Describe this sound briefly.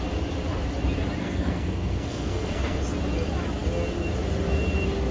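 Miniature zoo train running along its track, heard from an open passenger car as a steady low rumble.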